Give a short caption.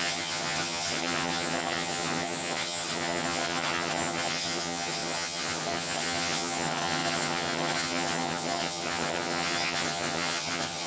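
Diesel locomotive of a coal train approaching with its engine running.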